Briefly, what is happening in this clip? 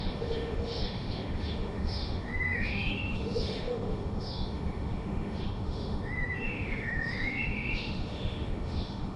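Small birds chirping.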